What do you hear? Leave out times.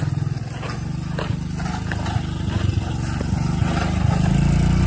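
Small motorbike engine labouring up a steep, rough hill road, with rattling clicks from the bike on the broken surface.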